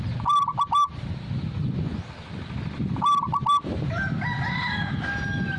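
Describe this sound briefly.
Zebra dove (perkutut) cooing.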